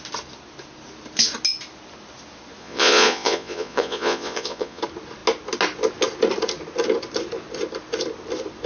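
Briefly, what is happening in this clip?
Screws being backed out of the aluminium case of a Holden VT Commodore PCM with a screwdriver: a long run of quick, irregular metallic ticks and scrapes as the screws turn.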